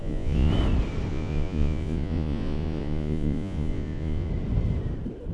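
Airflow of a paraglider in flight buffeting the camera microphone: a loud, steady wind rumble. A thin, wavering high whistle rides over it, rising and falling about half a second in and fading out about four and a half seconds in.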